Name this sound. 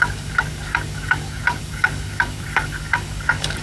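clock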